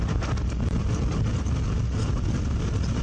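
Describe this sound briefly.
Steady low rumble of a vehicle driving along a paved road: engine and tyre noise heard from on board.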